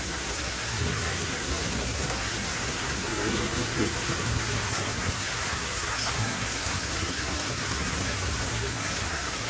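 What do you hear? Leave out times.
Steady rain falling during a thunderstorm, with low rumbles of thunder.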